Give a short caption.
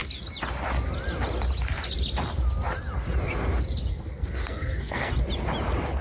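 Several wild birds singing faintly: rapid high trills and repeated short whistled notes that rise and fall.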